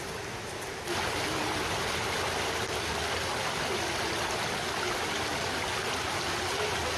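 A small woodland stream running over rocks and riffles: a steady babble of water, louder from about half a second in. One short click about two and a half seconds in.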